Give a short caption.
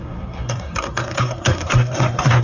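Quick runs of light clicks and taps from hands working the red poultry drinker nipples set in the bottom of a plastic bucket, over a steady low hum.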